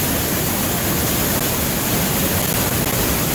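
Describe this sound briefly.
Kicking Horse River whitewater rushing over rapids and through a narrow rock gorge: a loud, steady roar of water.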